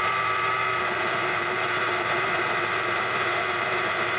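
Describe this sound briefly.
Mini metal lathe running, a steady whine from its motor and drive while a carbide turning tool takes down the diameter of a stainless-steel threaded rod.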